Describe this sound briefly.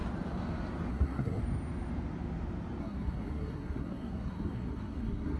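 Yellow BVG low-floor tram rolling into the stop past the microphone, its wheels rumbling on the rails.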